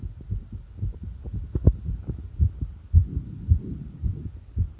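A person's heartbeat picked up by a microphone pressed against the chest: a quick run of low thumps, a little under two a second, with one sharper tap about two seconds in.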